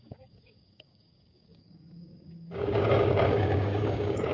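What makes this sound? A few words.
power tool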